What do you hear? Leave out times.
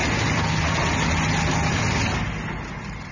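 Industrial crusher machine running and grinding material: a loud, dense mechanical noise with a low hum underneath.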